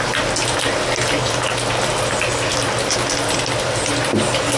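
Young otters eating chopped raw salmon: an irregular patter of small, wet chewing and smacking clicks, with one brief lower sound about three and a half seconds in.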